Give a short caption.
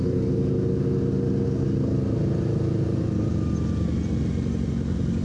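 Yamaha R15 V3's single-cylinder engine heard from the rider's seat at low speed, its note climbing and dropping several times with throttle and gear changes.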